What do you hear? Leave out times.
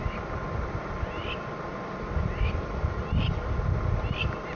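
Birds calling with short chirps repeated throughout, over an irregular low rumble of wind on the microphone.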